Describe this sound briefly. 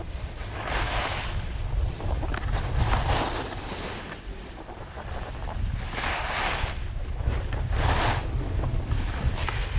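Wind buffeting the microphones of a pole-held 360 action camera while skiing downhill, a heavy low rumble.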